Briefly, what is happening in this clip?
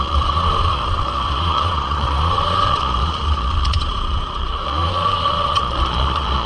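1996 Suzuki LT80 quad's small two-stroke single-cylinder engine running while riding.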